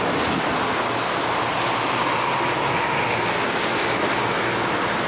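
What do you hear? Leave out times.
Road traffic noise at a city intersection: a continuous hiss of cars and tyres.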